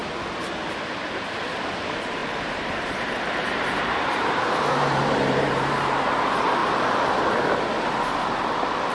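Steady rushing of water at a river weir: a dense, even noise that swells a little in the middle, with a brief low hum about four and a half seconds in.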